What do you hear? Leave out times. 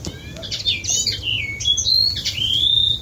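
European robin singing.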